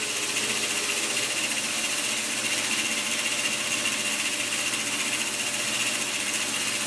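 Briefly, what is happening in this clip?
Bandsaw running with a steady whine and hiss as its blade cuts through a pine block.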